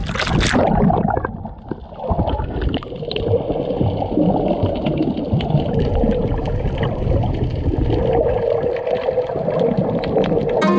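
A splash as a submerged camera dips under the sea surface, then muffled underwater sound: a low rumbling wash of water with scattered faint clicks.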